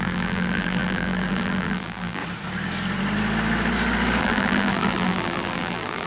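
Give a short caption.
JCB backhoe loader's diesel engine running and revving up and down as the front bucket digs into and lifts crushed gravel.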